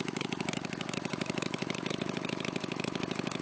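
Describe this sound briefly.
Homemade twin-cylinder engine made from two Briggs & Stratton single-cylinder engines, running steadily on both cylinders with open exhaust ports and no muffler: a rapid, even popping exhaust.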